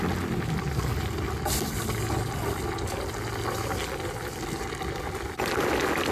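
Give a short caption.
A large pot of sugar palm seeds and pineapple boiling in syrup over a wood fire.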